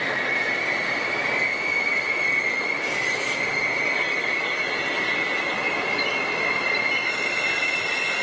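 Metra bilevel gallery commuter coaches rolling past close by, with a steady rumble of wheels on rail and a continuous high-pitched squeal from the running gear that steps up slightly in pitch about a second in and again near the end.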